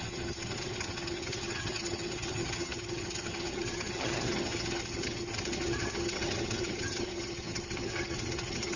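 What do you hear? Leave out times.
Flux-cored arc welding on a vertical butt joint: the arc crackles and sizzles steadily as the wire feeds.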